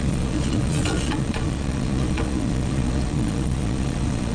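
Vaillant ecoTEC gas boiler running with a steady low hum, with a few sharp clicks as its control-panel buttons are pressed, the loudest about a second in.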